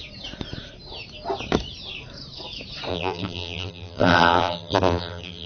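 Chickens clucking and chicks peeping in quick, falling chirps. About four seconds in comes a loud slapping thud as the catch of walking catfish is tipped out of the fish trap onto concrete.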